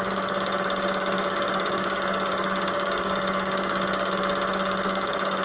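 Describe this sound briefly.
Steady, unchanging whirr of a Super 8 film projector running, with a constant low hum and a higher mechanical drone.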